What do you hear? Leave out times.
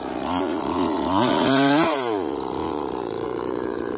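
Gasoline two-stroke chainsaw cutting through a felled tree trunk.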